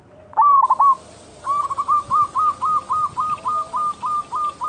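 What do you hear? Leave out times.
Zebra dove (perkutut) cooing.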